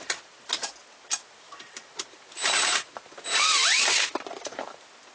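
Cordless drill-driver backing out small Phillips screws from dashboard trim, in two short runs about two and a half and three and a half seconds in, the motor's whine rising and then falling in the second, louder run. A few light clicks of handling come before.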